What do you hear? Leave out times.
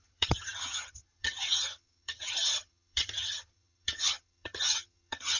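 Wooden spatula scraping and knocking while cooked chicken is served into a plastic bowl.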